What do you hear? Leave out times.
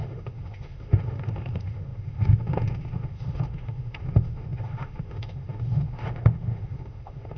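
Water rushing along and slapping against a sailing Prindle 16 catamaran's hull, with frequent short, irregular splashes over a steady low rumble of wind on the microphone.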